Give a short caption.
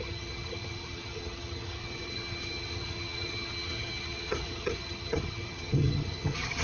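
Hand tools handling engine parts over a steady hum.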